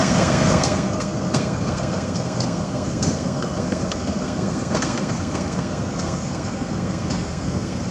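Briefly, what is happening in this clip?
Diesel construction machinery: a Kobelco SK75 mini excavator's engine running steadily as it digs.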